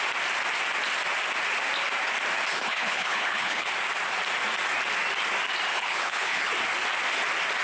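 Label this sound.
applause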